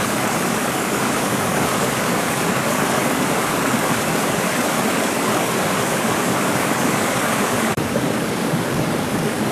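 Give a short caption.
Shallow stream running over rocks and pebbles: a steady rushing of water.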